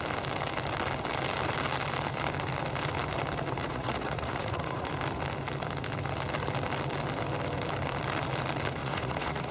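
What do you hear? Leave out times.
Steady rain falling and pattering on an umbrella, with the distant sound of a steam locomotive, the LMS Royal Scot class 4-6-0 No. 46100, approaching under steam.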